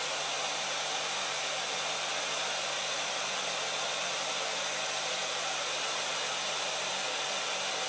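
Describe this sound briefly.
Uten 959D hot air rework station's handpiece fan blowing steadily in its automatic cool-down cycle, pushing air through the heater to cool it after desoldering: an even rush of air with a faint low motor hum.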